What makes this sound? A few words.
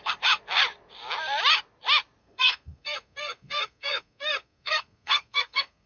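kitten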